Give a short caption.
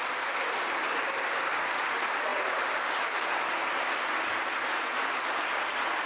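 Audience applause breaking out right after the final chord and going on steadily and evenly.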